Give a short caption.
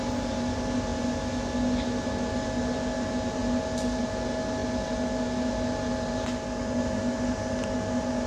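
Powder-coating spray booth running: the extraction fan drawing air through the cartridge filters gives a steady hum with several held tones over an even hiss, while blue powder is sprayed onto hanging coil springs. A few faint clicks come and go.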